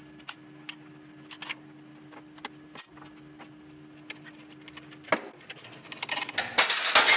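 Steel parts clinking and knocking as a front wheel knuckle and a socket are set on the plates of a shop hydraulic press, with a sharp metallic knock about two-thirds of the way in. Near the end comes the loudest sound, a harsh grating burst lasting about a second, over a steady low hum.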